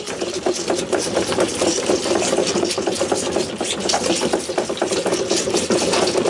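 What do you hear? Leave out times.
Deer fawns sucking milk from rubber nipples on a wooden bottle feeder.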